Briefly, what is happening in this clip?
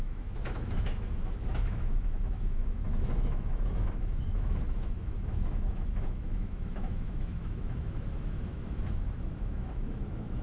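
Interior of a London bus in motion: steady low engine and road rumble.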